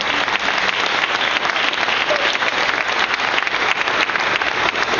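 Audience applause: many hands clapping together at an even level.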